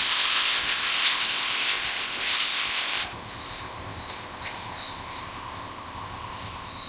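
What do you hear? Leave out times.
Water jet from a garden hose spray nozzle hissing as it washes wet brick pavers.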